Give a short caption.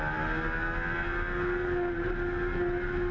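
Suzuki GSX-R1000's inline-four engine running hard at speed, heard from on board.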